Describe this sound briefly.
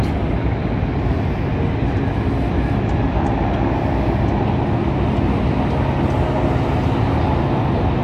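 Steady low mechanical rumble.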